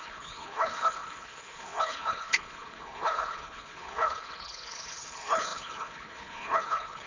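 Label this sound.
goose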